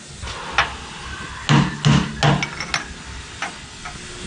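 Hand hammer striking a steel punch held against a tractor transmission housing: a few sharp metallic blows, three loud ones in quick succession about two seconds in and lighter taps before and after.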